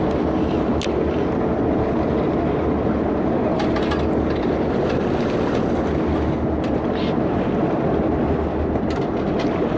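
Steady low drone of a boat's engine running, with a few light, sharp clicks scattered through it.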